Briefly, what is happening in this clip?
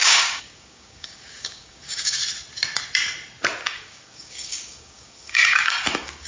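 Hands handling plastic slime moulds and sprinkling loose sequins and beads onto a tray of slime: a string of short hissy rustles and sharp clicks with brief gaps between them.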